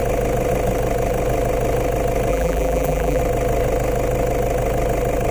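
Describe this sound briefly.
A vehicle engine running steadily at idle, with an even, unchanging hum.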